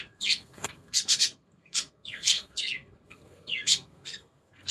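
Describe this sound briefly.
Pencil scratching on paper in short strokes.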